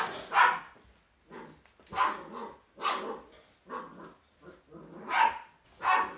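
Smooth Collie puppies barking in play, a string of about a dozen short barks, one or two a second.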